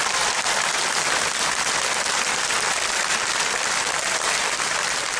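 Audience applauding, a dense steady patter of many hands clapping that begins to fade near the end.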